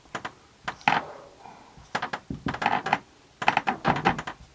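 Felt-tip marker drawing on a board: a run of short, irregular taps and scratchy strokes as small marks are drawn.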